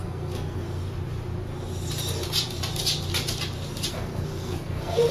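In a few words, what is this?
dog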